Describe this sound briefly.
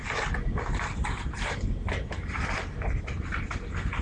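Packaging being handled and unwrapped: irregular crinkling and rustling of plastic wrap and a padded mailing envelope, with scattered small crackles.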